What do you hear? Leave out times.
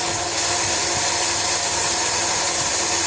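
A steady mechanical whir and hiss with a constant hum runs throughout.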